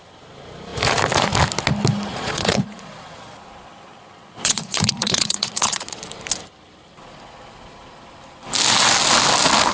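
A car tyre rolling over and crushing objects on asphalt: three separate bouts of cracking and crunching, the first two made of many sharp snaps, the last a dense, even crunch of dry pasta rings being ground under the tread.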